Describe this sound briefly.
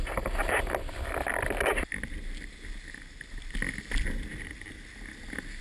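Water rushing and splashing past a windsurf board at speed, with wind buffeting the boom-mounted camera's microphone.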